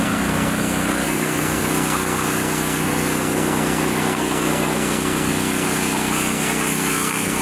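Pressure washer running steadily: a constant motor-and-pump drone with the hiss of the water jet spraying onto a muddy dirt bike.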